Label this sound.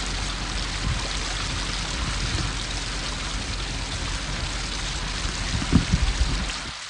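fire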